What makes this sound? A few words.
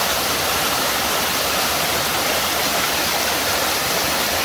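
rushing water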